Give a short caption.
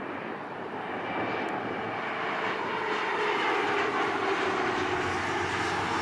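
Twin rear-engined regional jet on final approach with its landing gear down, engine noise growing steadily louder as it comes in low and passes, with a whine that falls in pitch as it goes by.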